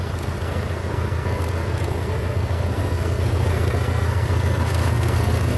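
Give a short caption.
Diesel locomotive hauling coaches approaching and passing, its engine drone growing louder as it nears.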